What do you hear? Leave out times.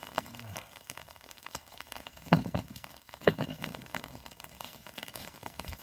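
Plastic tarp rustling and crinkling as it is handled over a doorway.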